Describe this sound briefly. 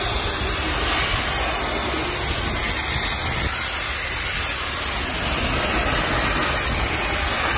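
Metco wire flame-spray gun running steadily while metalizing with zinc-aluminium 85/15 wire: a loud, continuous hiss from the gas flame and compressed-air spray jet.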